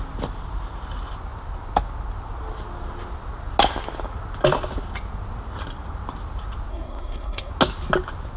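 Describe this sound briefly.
Small axe chopping into a log on a wooden chopping stump: sharp, irregular chops of the blade biting the wood.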